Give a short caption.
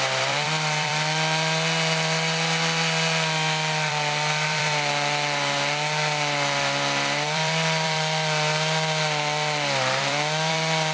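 Stihl 661 two-stroke chainsaw, on a 42-inch bar with a full-skip chain, ripping a black walnut log lengthwise on a chainsaw mill.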